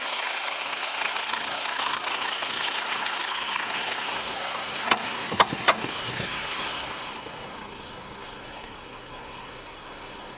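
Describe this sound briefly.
Mercedes Sprinter 2.7 five-cylinder diesel engine running steadily.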